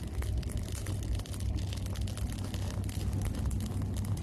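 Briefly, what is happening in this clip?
Charcoal fire crackling in a small clay stove under whole fish grilling on a wire rack: a dense, irregular run of sharp crackles, with now and then the tap or scrape of tongs on the grill.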